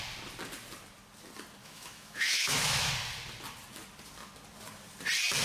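Three right hooks in boxing gloves smacking into a Thai kick pad, about three seconds apart. Each strike comes with a sharp hissing exhale just before the slap of glove on pad.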